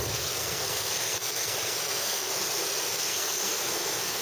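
A large swell wave surging into a rock sea cave and blowhole, water and spray rushing through it in a loud, steady rush. A low rumble is strongest in the first half second.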